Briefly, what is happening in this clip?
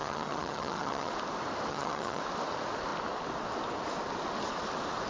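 Steady rush of a river's current flowing over rocks.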